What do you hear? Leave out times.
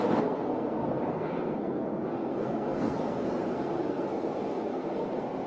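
São Paulo Metro Line 1 stainless-steel train pulling out of the station.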